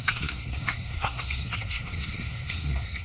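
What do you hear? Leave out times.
Cat eating canned food from a ceramic bowl.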